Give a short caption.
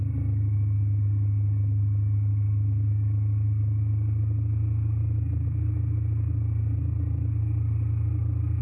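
Honda VTR1000 V-twin sport bike engine running at steady cruising revs, heard from the rider's seat.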